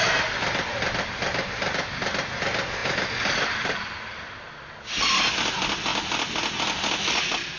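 A train passing at speed, its wheels rumbling and clattering on the rails. It comes in suddenly, eases for a moment about halfway through, swells again, then fades near the end.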